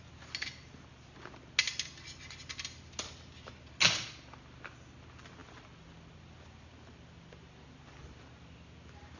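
Light handling noises from an embroidered shirt and its hoop and stabilizer being moved about: a few short clicks and rustles in the first half, the loudest about four seconds in, then quiet room tone.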